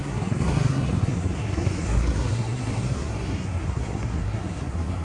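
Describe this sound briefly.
City street traffic.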